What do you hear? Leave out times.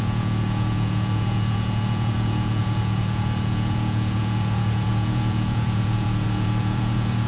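Steady flight-deck noise of an Airbus A350-1000 in the climb after takeoff: a constant low hum under an even hiss of air.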